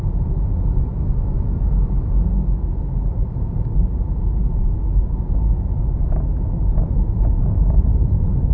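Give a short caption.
Car running at low speed in city traffic, heard from inside the cabin: a steady low rumble of engine and tyres, with a faint steady whine above it.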